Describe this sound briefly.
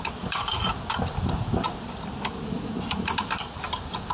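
Irregular sharp metallic clicks and clinks of hand tools working bolts loose on an electric scooter's frame.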